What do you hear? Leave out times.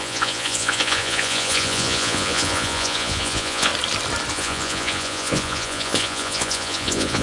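Chicken wings frying in hot oil: a steady sizzle full of small crackling pops.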